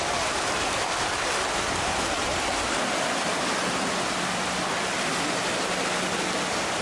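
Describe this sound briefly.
Small waves washing and lapping in shallow beach surf, a steady rushing hiss.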